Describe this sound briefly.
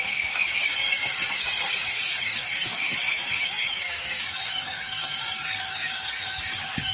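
WPL D12 RC truck's small electric motor and gearbox whirring as it drives, with a ratchety, gear-like rattle.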